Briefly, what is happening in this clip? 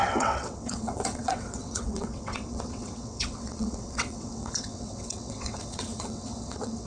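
A person eating close to the microphone: chewing and biting.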